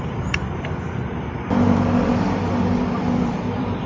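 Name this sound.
traffic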